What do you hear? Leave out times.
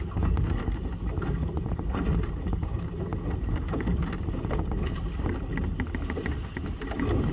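Gusty wind rumbling on the camera microphone, with water splashing and rushing against the boat's hull on choppy water.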